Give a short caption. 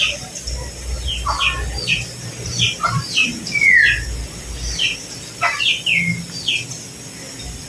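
Birds chirping, faint: many short chirps and quick falling notes overlapping throughout, a few louder downslurred calls standing out.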